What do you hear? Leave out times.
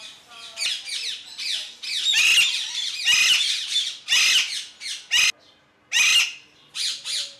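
Parakeets screeching.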